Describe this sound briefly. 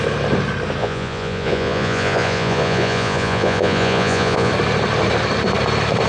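Land Rover Discovery's 2.7-litre TDV6 diesel engine pulling up a steep rocky track, growing louder as it comes closer, with many short clinks and knocks from the rear snow chains striking stones.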